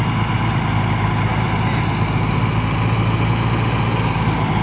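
Big lifted mud truck's engine idling steadily with a low rumble.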